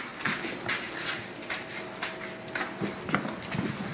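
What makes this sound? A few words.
dog claws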